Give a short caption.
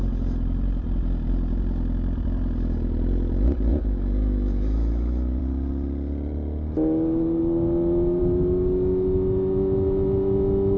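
BMW S1000RR sport bike's inline-four engine heard from the saddle. It runs at low revs as the bike rolls slowly.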